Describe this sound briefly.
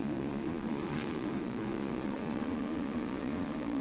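Wood pellet biomass burner running and firing into a boiler: a steady, loud rumble of its blower fan and flame.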